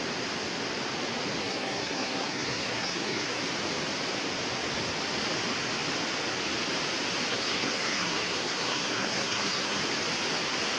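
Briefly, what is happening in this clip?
Flash-flood torrent of muddy water rushing with stones tumbling in it, a steady, loud rush.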